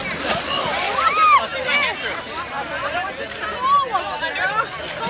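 Many people's voices overlapping, talking and calling out at once, with water sloshing as people wade through a pool of muddy water.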